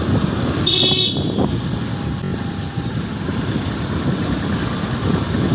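Motorcycle running along a street, with a steady low rumble of engine and road noise, and a short, high horn toot about half a second in.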